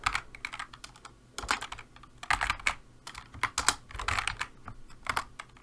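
Typing on a computer keyboard: irregular key clicks in quick runs with short pauses between them.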